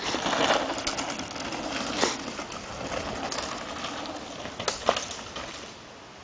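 Downhill mountain bike riding past on a dirt trail: tyres crunching over dirt and gravel, loudest about half a second in, with two sharp knocks about two and four and a half seconds in. Quieter near the end.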